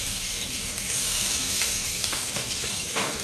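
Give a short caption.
Sliced onions and dried red chillies sizzling in hot oil in a nonstick kadai, a steady frying hiss as the tempering cooks.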